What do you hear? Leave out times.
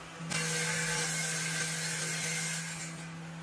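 Cordless drill-driver working screws into wood.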